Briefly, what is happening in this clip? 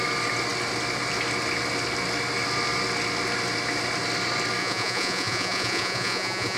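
Small electric water pump running with a steady hum while a stream of water pours from a pipe into a plastic bucket and splashes as it fills.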